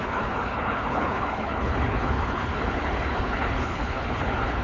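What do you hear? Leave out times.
Toei 5500 series electric train with a Mitsubishi SiC-VVVF drive running, heard from inside the passenger car.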